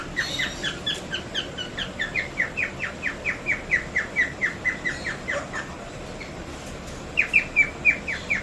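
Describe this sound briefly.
Small pet parrots chirping.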